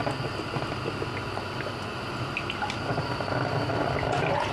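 Cooking oil being poured from a plastic bottle into a non-stick frying pan: a faint, low pouring and gurgling sound with small scattered clicks, more of them in the second half.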